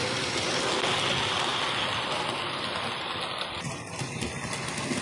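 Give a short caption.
Model railway locomotive running on track: a steady whirring of its small electric motor and wheels, with a few sharp clicks over rail joints and points.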